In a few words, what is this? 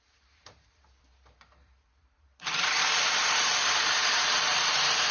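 jigsaw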